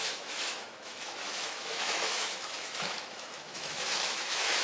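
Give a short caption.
Clear plastic bag crinkling and rustling in irregular swells as a foam model-jet fuselage is handled and pulled out of it.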